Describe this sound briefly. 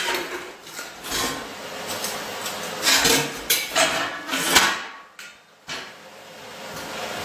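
Chipping hammer striking a stick weld to knock the slag off, in irregular metallic strikes, one ringing out clearly.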